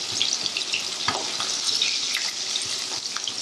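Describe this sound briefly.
Prawns frying in hot oil in a kadai, a steady sizzle full of small crackles and spits, with a metal spatula stirring and lifting them in the pan.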